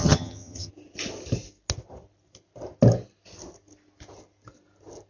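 Hands turning over and setting down the plastic housing of a VIS motor on a wooden worktop: a scattering of light knocks and clicks, the loudest at the start and about three seconds in.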